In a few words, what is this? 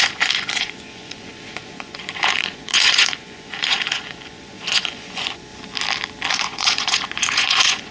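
treat ball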